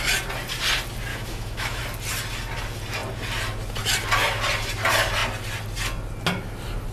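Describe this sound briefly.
Metal spatula scraping across the flat steel top of a Blackstone griddle in repeated strokes, spreading olive oil over the cooking surface.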